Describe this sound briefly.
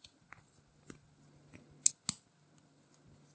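Small compressor parts being handled on a wooden workbench: a dozen or so scattered sharp clicks and taps.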